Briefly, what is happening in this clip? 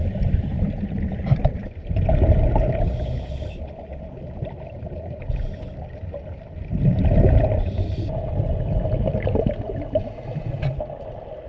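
Underwater sound in a camera housing.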